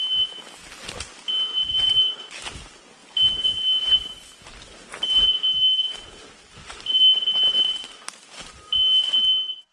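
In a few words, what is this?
beeper collar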